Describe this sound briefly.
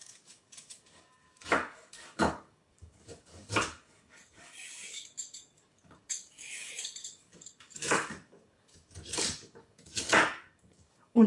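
Chef's knife cutting vegetables on an end-grain wooden cutting board: a series of separate, unevenly spaced knocks as the blade goes through celeriac and strikes the board, with softer scraping of peeling and trimming in between.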